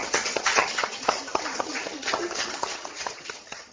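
Audience applauding, the clapping thinning out and fading toward the end.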